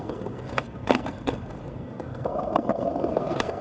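Skateboard wheels rolling over stone paving, louder from about halfway as the board comes closer. Sharp clacks of the board: a few in the first second and a half, and two more near the end.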